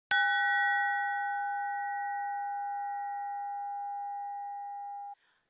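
A bell struck once, ringing with a clear, steady tone for about five seconds before it is cut off abruptly.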